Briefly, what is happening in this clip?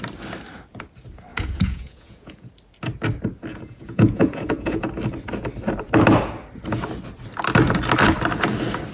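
Small metal clicks, scrapes and rattles of a cam lock being fitted through a wooden drawer front: its nut and washer clinking as they are threaded and tightened with a nut driver.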